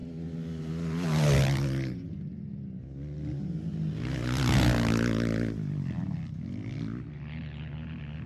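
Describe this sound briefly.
Off-road racing dirt bikes passing at speed one after another, each engine swelling to a peak and fading away.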